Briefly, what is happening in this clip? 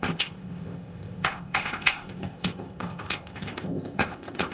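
Sharp metallic clinks and taps of nuts, bolts and tools being handled against a steel sump pan on a V8 engine block.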